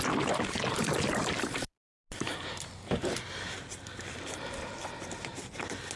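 Handling noise: a plastic motor-oil jug is rustled and clicked as it is opened. After a brief break, fresh engine oil pours faintly from the jug into the engine's oil filler to refill it after the drain, with a few light knocks near the end.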